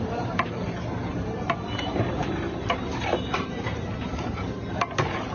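A long metal ladle stirs in a large metal cooking pot, with sharp clanks and scrapes at irregular moments as metal knocks against metal. The clanks sit over a steady background of street noise.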